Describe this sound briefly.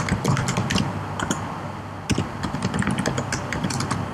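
Typing on a computer keyboard.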